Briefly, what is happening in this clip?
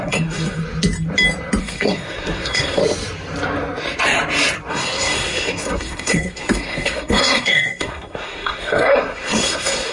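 Forks and spoons clinking and scraping against ceramic bowls, with noodles being slurped, as ramen is eaten. The clinks are short, irregular and come many times.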